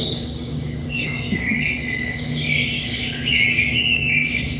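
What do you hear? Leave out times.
Continuous high chirping like small birds singing, over a steady low hum.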